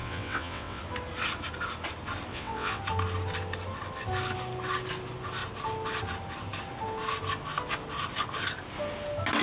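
Black plastic petal lens hoods being rubbed with a cloth and handled, with scraping and light clicking as they are turned and stacked. There are two louder plastic clacks near the end.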